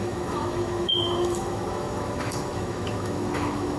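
Snow crab legs being cracked and picked apart by hand: a single sharp snap of shell about two and a half seconds in, after a brief high squeak about a second in.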